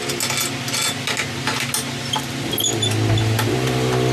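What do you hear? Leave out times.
Scattered sharp clicks and light knocks of a screwdriver and the scooter's plastic rear body panel as its screws are undone and the panel is worked loose, over a steady low hum.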